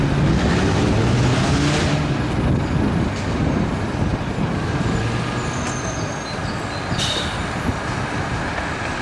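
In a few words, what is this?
tram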